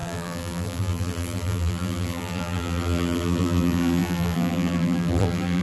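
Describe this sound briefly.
Street traffic: cars and motorcycles running past, their engines rising and falling.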